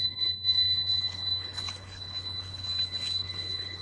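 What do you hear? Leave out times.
Camera handling noise with scattered light clicks and knocks as the camera is moved about the car's dash and door opening. Under it runs a faint, steady, high-pitched whine with a low hum.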